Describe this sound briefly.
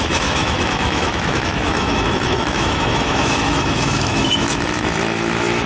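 Yamaha RX-series 135 cc two-stroke single-cylinder motorcycle engine running under way as the bike is ridden, heard from the rider's seat.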